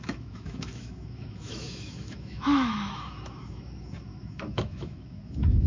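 A key being tried in a wooden door's lock: scattered small clicks and rattles, a short scrape about two and a half seconds in, and a heavy thump against the door near the end.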